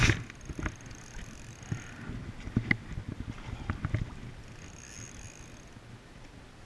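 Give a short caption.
Handling noise from hands and a sleeve rubbing and knocking against the camera as the angler handles his rod and fixed-spool reel.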